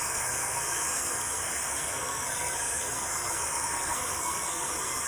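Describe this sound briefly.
Hand-held hair dryer running steadily: a rush of blown air with a faint, wavering motor whine.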